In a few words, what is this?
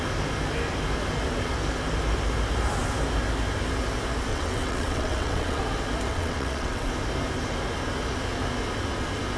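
ship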